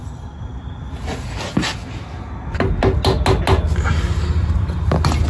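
Rubber mallet striking the engine case of a Yamaha Moto-4 350 ATV: a single knock about one and a half seconds in, a quick run of five strikes about a second later, and one more strike near the end.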